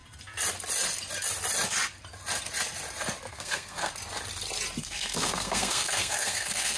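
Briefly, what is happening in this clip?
Shovels scraping and scooping a pile of broken brick and clay roof-tile rubble, the shards clinking and crunching against each other.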